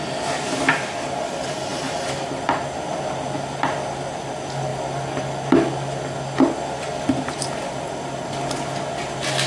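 Scattered light knocks and clicks from handling things on a workbench, about eight spread unevenly over the stretch, with the loudest two a little past the middle, over a faint steady hum.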